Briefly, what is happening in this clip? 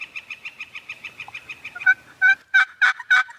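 Turkey calls: four loud bursts of five or six sharp, rapid notes each, with a fainter fast, even trill running between them.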